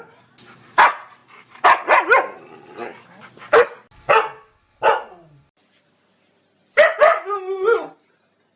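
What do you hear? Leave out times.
Siberian husky barking in irregular bouts, some barks drawn out into longer wavering calls.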